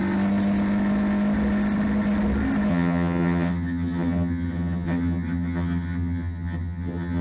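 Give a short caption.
Cupra León TCR race car's turbocharged four-cylinder engine, recorded inside the cockpit. It runs hard at high revs in fourth gear.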